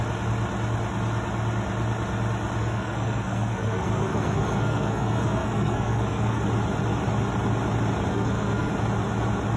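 Heavy truck's diesel engine running at a steady speed, its note shifting and growing a little louder about three and a half seconds in.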